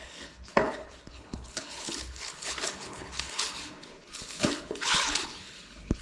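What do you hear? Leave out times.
Kitchen knife slicing green onions on a wooden cutting board: crunching cuts through the stalks and a few irregular knocks of the blade on the board. The knife is dull.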